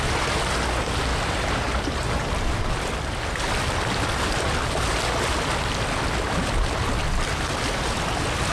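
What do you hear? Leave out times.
Small sea waves lapping and sloshing at the shore, coming and going in irregular swells, over a steady low wind rumble on the microphone.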